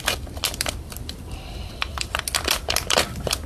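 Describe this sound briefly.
Thin yellow LDPE plastic blind bag being pulled open and crumpled in the hands: irregular, quick crinkles and crackles.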